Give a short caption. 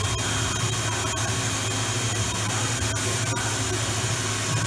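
OKK VM-5 II CNC vertical machining center running.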